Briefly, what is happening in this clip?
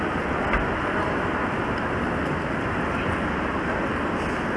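Steady background noise of a large, busy airport terminal hall: an even wash of indistinct crowd and building sound with no clear voices.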